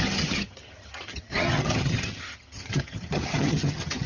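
Cardboard box being opened by hand: tape and cardboard flaps rustling, scraping and tearing in three short bursts, with a few sharp clicks.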